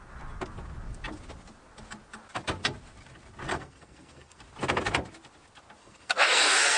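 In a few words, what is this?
angle grinder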